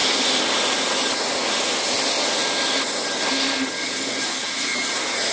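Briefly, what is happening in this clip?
A 1600-watt hot-air plastic welding gun blowing steadily while polypropylene sheet is tacked and welded: a rush of hot air with a low fan hum.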